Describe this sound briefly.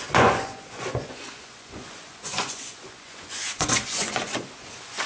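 Baking parchment rustling and crinkling as it is laid out and smoothed by hand on a sheet of cardboard.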